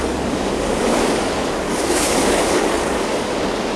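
Wind blowing steadily across desert sand: a soft, even rushing noise that swells slightly about two seconds in.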